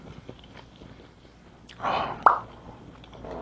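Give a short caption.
A person chewing raw yellowtail sashimi.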